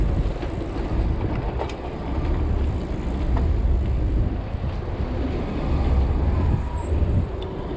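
Steady low rumble of wind on the microphone of a bicycle riding through traffic, mixed with the noise of cars running alongside.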